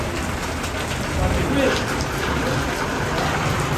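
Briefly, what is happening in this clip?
Heavy rain falling steadily, a constant hiss of rain splashing on wet paving and puddles.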